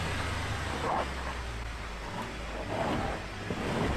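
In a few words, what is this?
jeep engine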